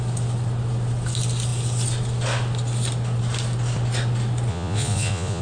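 A small slip of paper crinkling as it is pulled from a fabric Christmas stocking and unfolded: a dozen or so short, crisp crackles starting about one and a half seconds in, over a steady low hum.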